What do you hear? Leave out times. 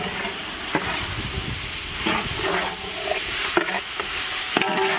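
Mutton frying in hot ghee with onions and spices in a large aluminium pot, sizzling steadily.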